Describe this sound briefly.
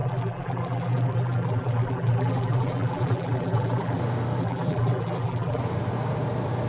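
Hotel room air conditioner running: a steady low hum over an even rush of air, with a couple of faint ticks.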